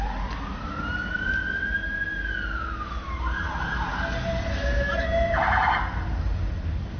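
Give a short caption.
Garda police vehicle sirens wailing in slow rising and falling sweeps, two of them overlapping out of step.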